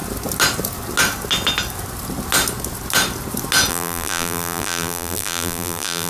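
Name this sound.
hammer and anvil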